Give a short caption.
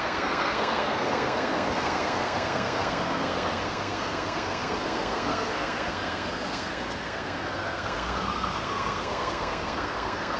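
Fire engine siren on a slow wail.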